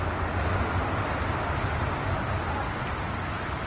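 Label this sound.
jet engine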